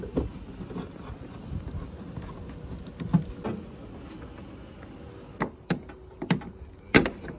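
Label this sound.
plastic trim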